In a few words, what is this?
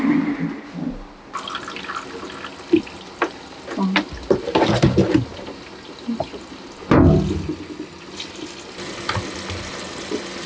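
shower spray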